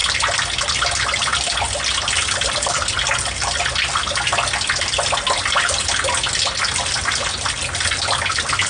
Rue Dinetard, Toulouse, France - after the rain
water, noise, water droplet, water droplet falling from the roof
France métropolitaine, France, 1 November 2021